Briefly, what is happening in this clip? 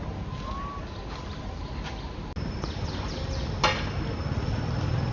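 Outdoor background ambience: a steady low rumble with scattered faint clicks.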